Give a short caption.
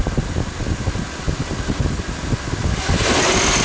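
Ford 4.6L V8 idling, its serpentine belt running on a wobbling harmonic balancer whose rubber insert has worked out: the owner takes this for the cause of the belt chirp.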